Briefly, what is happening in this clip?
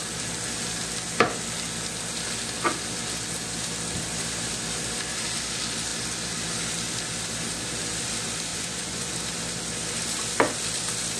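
Steady sizzle of food frying in a hot pan, with four sharp clicks scattered through it.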